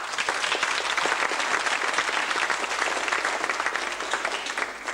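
Audience applauding, many hands clapping at once; the applause dies away near the end.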